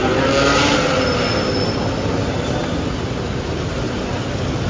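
Busy city road traffic: engines and tyres of passing cars, buses and motorbikes in a steady rumble, with a hiss that swells and fades about a second in.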